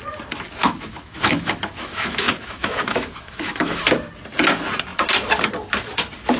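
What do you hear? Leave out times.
Irregular plastic clicks, knocks and rustling as gloved hands work in a car's engine bay behind the headlight housing, moving the washer fluid reservoir neck aside to reach and fit an LED headlight bulb.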